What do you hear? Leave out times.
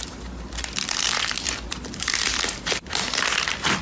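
Slime squeezed and kneaded by hand. The first part has fast, dense crackling squishes.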